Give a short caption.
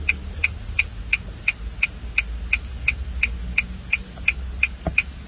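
Nissan Versa turn signal ticking: an even, steady tick-tock of sharp clicks.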